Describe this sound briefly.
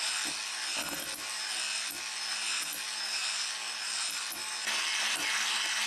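Electric hand mixer running at high speed, its wire beaters whipping egg whites into Italian meringue in a glass bowl.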